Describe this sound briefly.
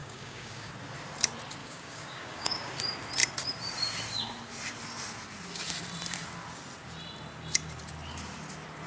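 Pruning shears snipping the leaf axils and side leaves off chrysanthemum stems.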